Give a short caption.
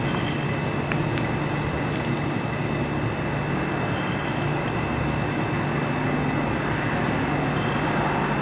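Steady background hum, like a running appliance.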